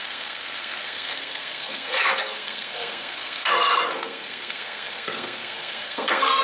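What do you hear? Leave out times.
Sliced mushrooms sizzling in olive oil on a Blackstone flat-top steel griddle. A metal spatula and scraper scrape and clank on the griddle top at irregular intervals as the mushrooms are tossed.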